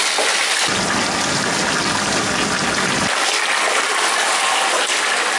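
Marinated mutton sizzling in oil and ghee in a kadai over high flame as it is stirred and sautéd, a steady frying hiss with a light knock about five seconds in.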